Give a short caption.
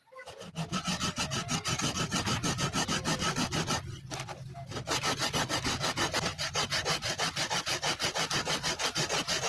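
A small hand saw cuts through the woody trunk of a sancang bonsai stock with quick back-and-forth strokes, pausing briefly a few times.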